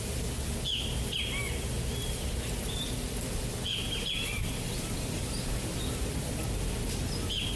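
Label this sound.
birds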